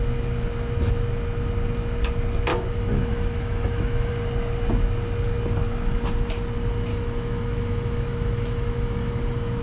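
Grease fire burning itself out in a barrel-style propane cooker, with scattered faint crackles and ticks over a low rumble and a steady hum. There is one sharper click about two and a half seconds in.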